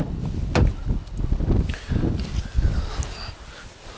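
Citroen Grand C4 Picasso driver's door pulled open by its keyless-entry handle, the latch giving one sharp click about a second in. This is followed by the shuffling and rustling of someone climbing into the driver's seat.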